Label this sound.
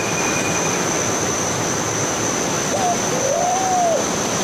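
ambience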